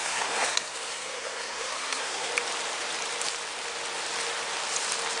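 Steady hiss of light rain falling on leaves in the woods, with a few scattered irregular ticks.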